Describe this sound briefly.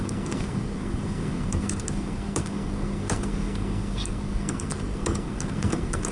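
Typing on a laptop keyboard.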